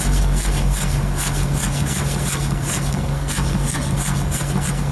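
Ink pen scratching across paper in quick, short hatching strokes, about three or four a second, faint.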